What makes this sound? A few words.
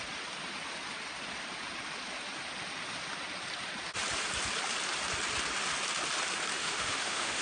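waterfall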